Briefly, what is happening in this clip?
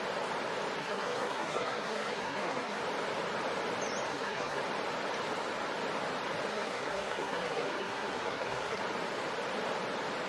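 Shallow river rushing steadily over rocks, a constant even wash of water noise.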